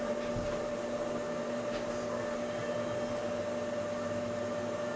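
Ninja Combi multicooker running in its steam-and-convection combi mode during the last seconds of its cook, its fan whirring steadily with a steady hum.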